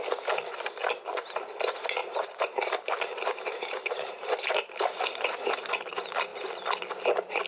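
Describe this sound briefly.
Close-up chewing of cheesy grilled chicken: wet mouth smacks and crunching bites in a rapid, continuous stream of clicks, very close to the microphone.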